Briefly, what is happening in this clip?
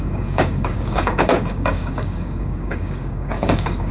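Plastic scooter body panels being pulled and worked loose by hand: a scattered run of short plastic clicks and knocks.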